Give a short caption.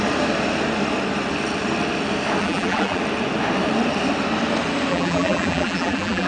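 Amphibious pontoon excavator's diesel engine running steadily while the boom works in the water: a constant low hum under an even, broad rumble.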